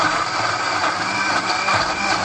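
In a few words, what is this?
blender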